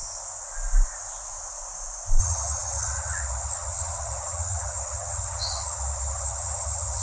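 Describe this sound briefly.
A chorus of cicadas: a dense, steady high buzz, with brief bird chirps here and there and scattered low thumps.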